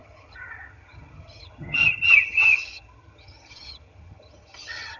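Bird chirping: three short, high chirps in quick succession about two seconds in, with fainter scattered chirps around them.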